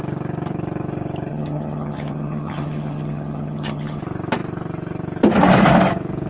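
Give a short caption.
A fishing boat's engine drones steadily underway.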